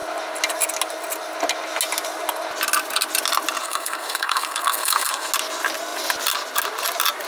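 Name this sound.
workbench handling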